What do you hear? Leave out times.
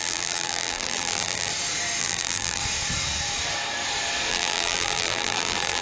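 A power tool running continuously at a steady pitch, a constant whine over a loud hiss.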